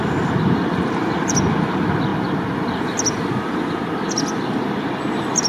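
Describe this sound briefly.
White wagtail calling from a wire.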